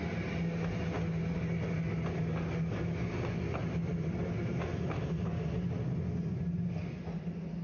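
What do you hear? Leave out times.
Randen (Keifuku Electric Railroad) streetcars running through a street crossing.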